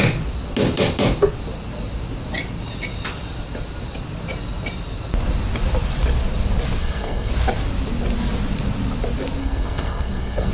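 A quick run of sharp light clicks as silver wire pieces and a metal ruler are handled on a steel bench block, then a few faint ticks of wire being worked by hand. Crickets chirp steadily throughout.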